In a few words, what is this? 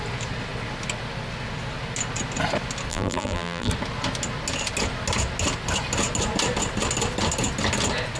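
metal hardware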